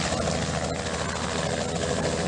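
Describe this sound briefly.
Robinson R66 helicopter's turboshaft engine and main rotor, loud and steady, with a rapid, even rotor-blade beat as it hovers low and sets down.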